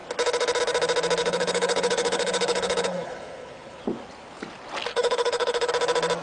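Electric fish-shocker (electrofishing inverter) buzzing in bursts as the pulse is switched on and off through the pole electrode in the water. It makes a harsh, rapidly pulsing electric buzz: one burst of nearly three seconds, a gap with two short clicks, then two shorter bursts.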